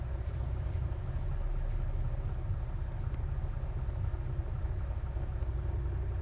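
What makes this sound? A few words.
car engine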